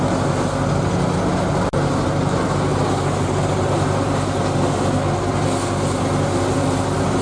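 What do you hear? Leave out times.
Zetor 8011 tractor's diesel engine running steadily under load, heard from inside the cab, together with an SKPU 220 forage harvester chopping maize and blowing it into a trailer.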